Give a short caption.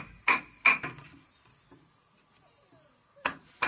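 Hammer driving a chisel into a wooden beam to cut out a joint notch: sharp strikes with a short metallic ring, in quick runs of two to seven blows separated by pauses.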